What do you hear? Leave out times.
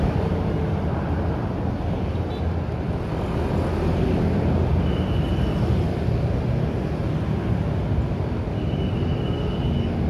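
Busy city street traffic: a steady stream of cars and small motor scooters driving past, with engines and tyres making a continuous rumble.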